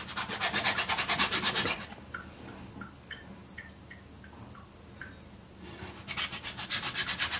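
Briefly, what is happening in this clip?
Metal teapot lid twisted back and forth on rolled pizza dough, its rim rasping against the stone countertop as it cuts out a round.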